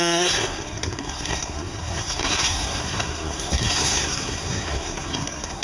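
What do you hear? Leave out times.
Chainsaw running at high revs, its pitch dipping and rising as it works.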